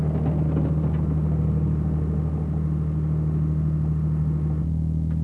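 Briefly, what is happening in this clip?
Fishing boat's diesel engine running steadily with a deep, even hum.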